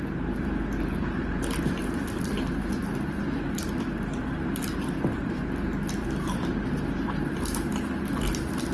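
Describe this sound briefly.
Close-miked eating sounds: wet chewing, squishing and mouth clicks as a person eats rice mixed with taro eromba by hand, with scattered sharp clicks over a steady low hum.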